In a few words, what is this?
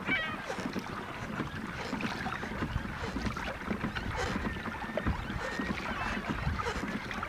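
bird flock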